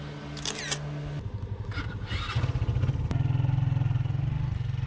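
A vehicle engine running steadily, growing louder about two and a half seconds in as it picks up speed. Two brief high chirps sound over it in the first couple of seconds.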